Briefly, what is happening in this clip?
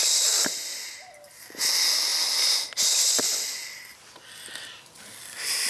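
Bellows of an Apisolis vapor bee smoker pressed slowly by hand, each stroke pushing a hissing puff of air and vapor out of the spout; about five puffs in a row.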